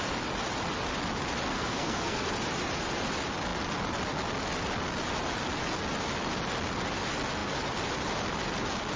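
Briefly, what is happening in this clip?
Steady rush of wind and running noise from a moving passenger train, with the microphone held out of the carriage window.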